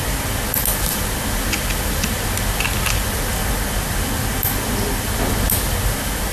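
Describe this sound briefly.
Scattered clicks of a computer mouse and keyboard.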